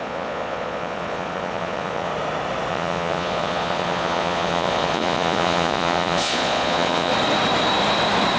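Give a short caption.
DB Cargo Class 60 diesel locomotive hauling a heavy steel train, approaching and passing close by, growing steadily louder.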